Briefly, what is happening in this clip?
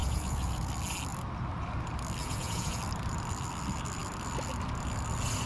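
Steady water and hull noise from a kayak on the water.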